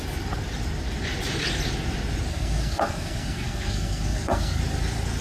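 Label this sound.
cricket bat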